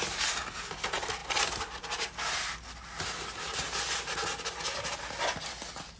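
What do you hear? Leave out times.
A large rolled paper poster being unrolled and pressed flat by hand on the floor. A few crackles come first.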